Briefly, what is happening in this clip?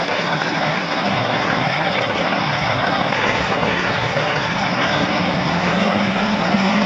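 Caterpillar C13 six-cylinder diesel in a Peterbilt 387 semi truck starting up and running steadily.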